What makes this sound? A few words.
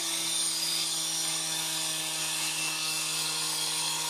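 power cutter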